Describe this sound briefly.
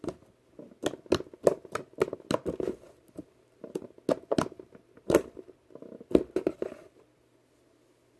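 Soft serve slime being squished and pressed by hand, giving irregular sharp clicks and pops.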